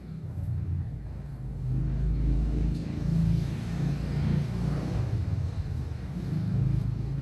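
Low engine rumble with a swell of road noise that rises and fades across the middle: a motor vehicle passing by.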